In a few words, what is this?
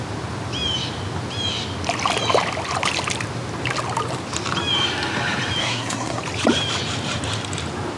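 bird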